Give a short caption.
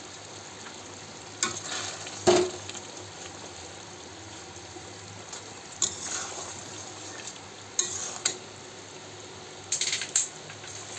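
Chicken and potato curry sizzling in oil in a metal wok, stirred with a metal spatula that scrapes and knocks against the pan. The strokes come irregularly.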